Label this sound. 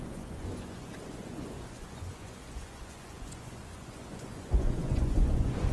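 thunderstorm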